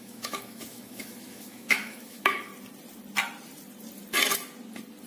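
Metal spoon stirring cooked rice and fish curry in a clay pot: about six short scraping, squelching strokes at irregular intervals, the sharpest about one and a half and two seconds in.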